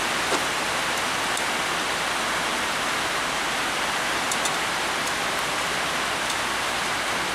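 Steady hiss of rain on a tin roof, with a few faint light clicks.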